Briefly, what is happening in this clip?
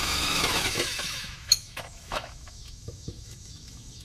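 Hand tools clanking, knocking and scraping on the metal underside of a car as parts are worked loose.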